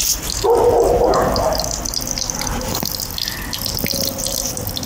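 Small spring water trickling from a narrow pipe spout, dripping and splashing faintly onto the stones beneath.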